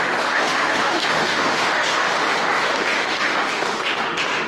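Audience applauding, a dense steady clapping that fades near the end.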